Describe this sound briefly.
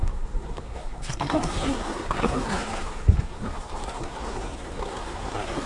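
A kayak being paddled through shallow river water: irregular paddle splashes over a steady rush of water.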